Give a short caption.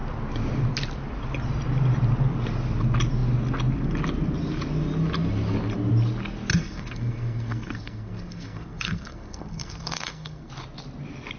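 Close-miked chewing and biting of food.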